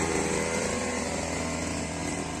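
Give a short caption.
An engine running steadily at an even speed, slowly growing fainter.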